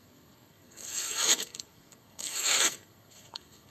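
A freshly sharpened grafting knife slicing through the edge of a sheet of paper to test its sharpness: two cuts, each a swelling papery hiss of about half a second, a little over a second apart. The knife cuts cleanly enough to be judged sharp enough for grafting.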